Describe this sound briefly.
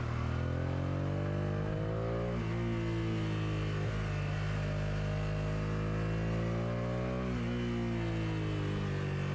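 Suzuki SV650S's 645 cc V-twin with an Akrapovic full exhaust system.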